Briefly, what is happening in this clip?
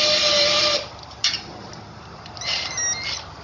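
Cordless drill on low speed boring a cobalt bit into a car's steel bumper reinforcement bar under firm pressure.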